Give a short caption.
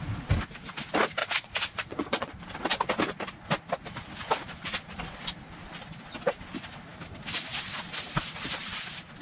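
Scattered knocks and clicks of lumber pieces being handled and set down on a wooden workbench, with a few longer rough rubbing sounds in between.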